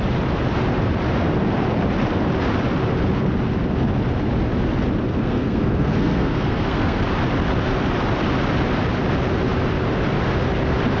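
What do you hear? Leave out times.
Motorcycle engine running at a steady cruising speed, buried under heavy wind rush on the microphone.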